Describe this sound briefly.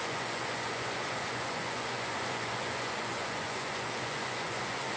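Heavy rain pouring steadily onto a concrete yard.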